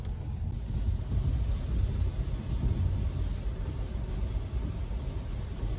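Steady low rumble of road and tyre noise with a faint hiss, heard inside a Tesla's cabin at highway speed on a rain-soaked road.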